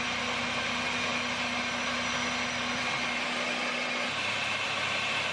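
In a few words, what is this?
blender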